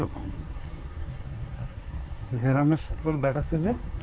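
Crickets chirping steadily in the background, a high trill that pulses about twice a second, under short bits of spoken Bangla dialogue.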